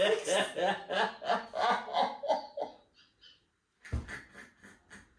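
A man laughing in quick repeated bursts for about three seconds, then a single dull thump, followed by faint, breathy laughter.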